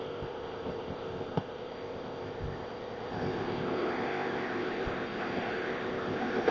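High-powered blender motor running on low, churning a thick hazelnut, cocoa and sugar paste while the tamper pushes it down. A steady hum that grows louder about three and a half seconds in and again near the end, the machine working hard against the thick mix.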